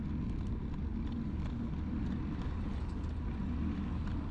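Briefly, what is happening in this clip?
Mountain bike rolling along a concrete sidewalk, heard from a handlebar-mounted camera: a steady loud rumble with frequent knocks and rattles as the tyres cross the slab joints, and road traffic alongside.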